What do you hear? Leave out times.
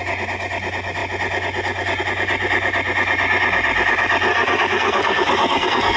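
G-scale model locomotive running on garden-railway track and drawing closer, getting steadily louder: the whir of its electric motor and gears with a fast, rasping rattle of wheels on the rails, over a steady low hum.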